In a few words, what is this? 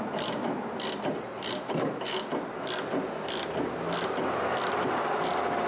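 ratchet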